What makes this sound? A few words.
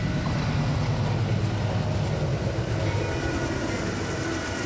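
passenger train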